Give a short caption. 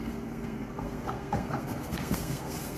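Office colour photocopier humming steadily.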